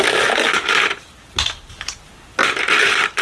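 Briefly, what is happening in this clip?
Plastic hair accessories, combs and a round brush clicking and clattering as they are handled and set into a plastic organizer basket in a drawer, in irregular bursts of small knocks.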